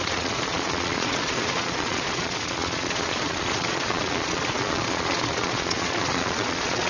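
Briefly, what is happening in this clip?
Heavy rain falling on a paved street and sidewalk, a steady even hiss.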